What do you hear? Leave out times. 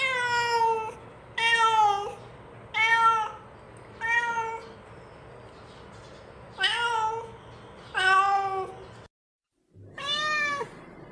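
A domestic cat meowing over and over.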